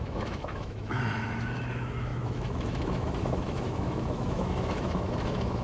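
A vehicle driving along a gravel lane, heard from inside the cab: a steady engine hum with dense crunching and crackle from the tyres on gravel. It gets louder about half a second in, as the vehicle pulls onto the gravel.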